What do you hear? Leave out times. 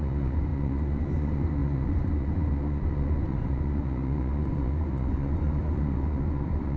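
Steady in-flight cabin noise of an Airbus A320neo airliner, heard from inside the cabin by the window: a loud, deep rumble of engine and airflow with a few steady whining tones riding on top, unchanging throughout.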